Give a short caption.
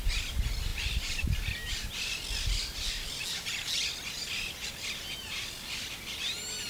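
Many birds chirping and calling at once, a dense chorus of short calls throughout.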